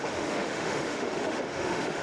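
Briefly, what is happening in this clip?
ER2T electric multiple unit running along the line.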